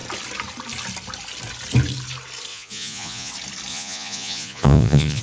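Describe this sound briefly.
Kitchen tap running into a stainless-steel pot as raw chicken pieces are rinsed by hand.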